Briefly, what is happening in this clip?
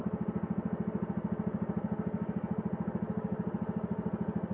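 Small boat engine running steadily, a rapid even putter that pushes the narrow wooden boat along the creek.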